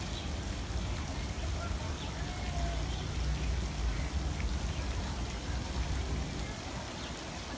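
Garden-pond fountain jets spraying and splashing down onto the water, a steady rain-like hiss, with a low rumble underneath.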